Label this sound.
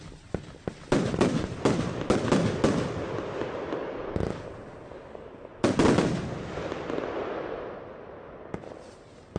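fireworks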